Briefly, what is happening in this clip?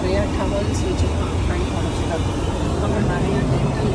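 Airliner cabin noise heard inside an aircraft lavatory.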